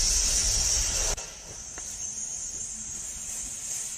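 A clay figurine fizzing with a steady high hiss as air bubbles escape from it. The hiss is loud at first and drops suddenly to a softer fizz about one and a half seconds in.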